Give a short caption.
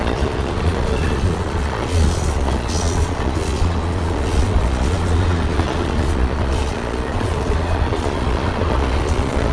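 Double-stack intermodal freight cars rolling past: a steady rumble of steel wheels on the rails, with scattered sharp clicks.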